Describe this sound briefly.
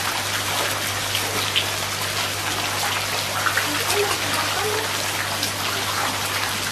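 A crowded mass of lele catfish thrashing in shallow water, making a steady, irregular patter of small splashes and slaps.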